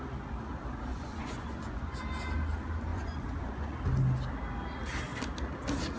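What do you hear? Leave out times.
Steady low background rumble with scattered soft clicks and knocks from handling the shoe and box.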